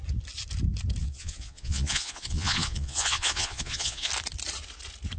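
Foil Pokémon booster pack wrapper being torn open and crinkled in the hands, a dense run of crackles thickest from about one and a half seconds in until near the end, over a low rumble.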